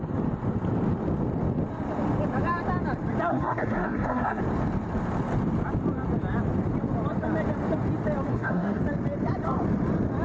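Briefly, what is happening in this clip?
A fishing boat's engine running with a loud, steady low rumble. Men's voices call out over it several times.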